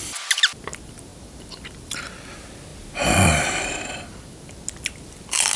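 Crisp crunches of a raw green chili pepper bitten into with mint chocolate ice cream on it: a quick run of sharp crunches near the end. Before that comes a short, falling hum from the eater's throat.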